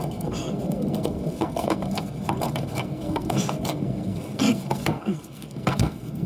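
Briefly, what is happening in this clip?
Irregular clicks and knocks of hard objects being handled, a dozen or so sharp taps scattered over a steady low rumble.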